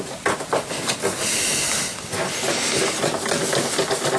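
Screwdriver backing a small screw out of a sheet-metal case, its bit working through a paper warranty-seal sticker: faint clicks and scraping, with a soft hiss-like scrape about one and a half seconds in and light ticking near the end.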